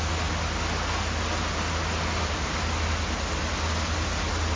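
Sportfishing boat's engines running steady under way, a loud low drone, with the rush of the wake churning white water behind the stern.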